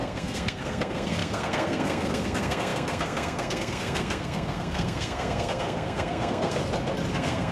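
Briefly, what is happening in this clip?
Empty hopper wagons of a gravel train rolling past close by: a steady rumble of steel wheels with clickety-clack over the rail joints.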